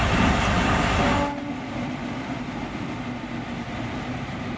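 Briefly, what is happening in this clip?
The V12 diesel engine of a TU2 narrow-gauge diesel locomotive running loud and steady as the locomotive draws slowly up close, with a few sharp clicks.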